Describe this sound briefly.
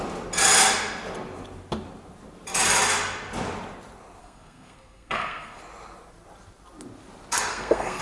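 Piston and connecting rod handled by hand while piston-pin retaining rings are fitted.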